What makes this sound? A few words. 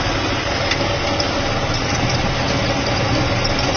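lathe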